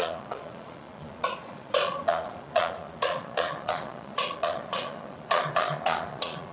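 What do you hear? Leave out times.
Marker writing on a whiteboard: a steady run of short, squeaky strokes as Korean letters are written out.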